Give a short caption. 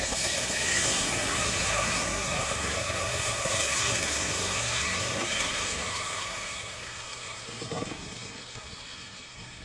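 Empty coal hopper cars rolling past at speed, wheels clacking on the rail joints with a steady high wheel squeal.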